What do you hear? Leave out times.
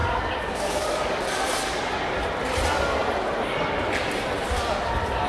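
Taekwondo bout in an echoing sports hall: scattered shouts and chatter from coaches and spectators.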